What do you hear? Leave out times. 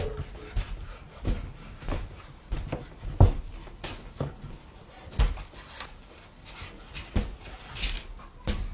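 Leather being hand-stitched.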